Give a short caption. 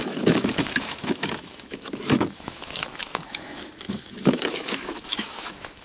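Footsteps crunching and crackling on crusty late-season snow and ice, irregular.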